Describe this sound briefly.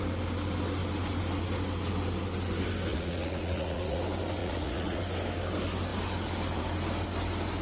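Small mobile asphalt mixing plant running, a steady engine-and-machinery drone.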